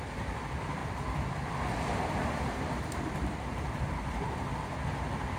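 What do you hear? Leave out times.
Class 334 electric multiple unit running at speed, heard from inside the carriage: a steady rumble of running gear and traction motor fans, with a few brief knocks over the track.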